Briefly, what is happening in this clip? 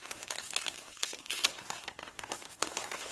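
Kraft paper wrapping crinkling and rustling as it is unfolded and handled, in a run of irregular crackles.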